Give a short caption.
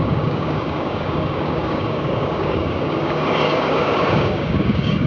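Steady mechanical rumble with a low hum from the train rolling a Soyuz rocket out on its rail transporter.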